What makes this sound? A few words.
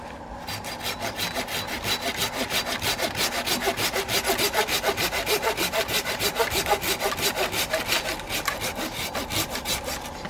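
hand saw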